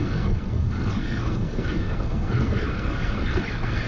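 Wind buffeting the microphone over water rushing and splashing alongside a moving boat, with the steady low hum of its outboard motor underneath.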